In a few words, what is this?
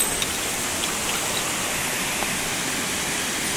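stream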